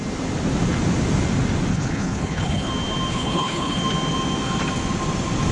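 Small SUV driving slowly over a gravel dirt road toward the listener, heard as a steady rushing noise. A faint steady high tone joins about two and a half seconds in.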